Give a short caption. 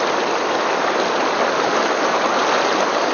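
Fast river water rushing steadily through rapids and whitewater, an even, unbroken rush.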